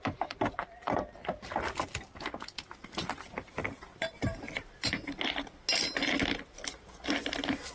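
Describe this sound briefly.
Irregular light clinks and knocks of hard objects being handled, coming in short clusters with brief pauses between.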